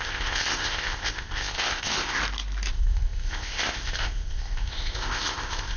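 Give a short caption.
Plastic courier mailer bag being handled and opened: continual crinkling and crackling of the plastic film.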